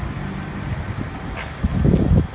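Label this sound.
wind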